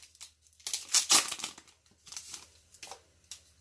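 Foil wrapper of a 2018 Leaf football card pack crinkling and tearing as it is opened by hand, in several uneven bursts, the loudest about a second in.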